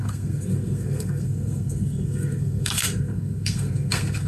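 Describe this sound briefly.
Rotary coaxial cable stripper being twisted around an RG-59 coax cable.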